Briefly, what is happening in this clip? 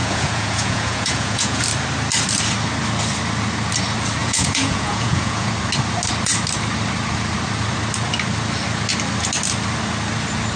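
Irregular sharp metallic clicks and clinks of a socket wrench and bolts being handled against an aluminium engine block, some coming in quick clusters, over a steady low hum.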